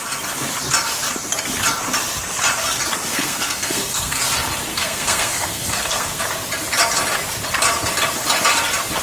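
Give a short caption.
New Holland bar hay rake working behind a horse-drawn forecart: a continuous rattling clatter of metal tines and gearing, with dry hay rustling and swishing through the rake.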